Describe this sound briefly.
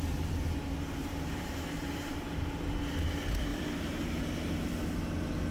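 Motorhome driving along a road, heard from inside the cab: a steady low engine drone with road noise.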